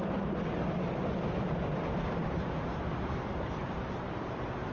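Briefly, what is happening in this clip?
Boat engine running with a steady low hum and people's voices over it.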